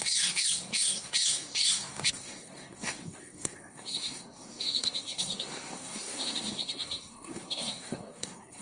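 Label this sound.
bird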